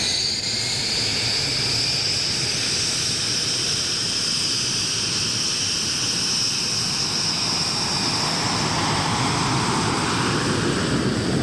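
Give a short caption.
A MiG-21UM jet trainer's turbojet running at taxi power: a steady jet rush under a high turbine whine.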